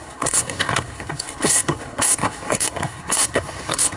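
Socket ratchet clicking in short, irregular bursts, about three a second, as it undoes a 6 mm bolt.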